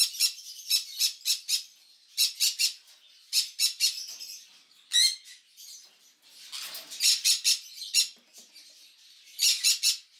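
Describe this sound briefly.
Green-cheeked conures squawking: loud, harsh, high-pitched calls given in quick rapid-fire bursts, one volley after another with short pauses between.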